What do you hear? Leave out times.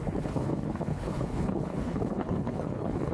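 Truck engine pulling steadily up a hill under load, mixed with wind rushing over an outside-mounted microphone. The engine is running on a dirty, clogged air filter that starves it of air and costs it power.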